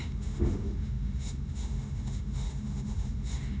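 Drawing pencil shading on a paper Zentangle tile: a run of short, light scratching strokes of graphite on paper.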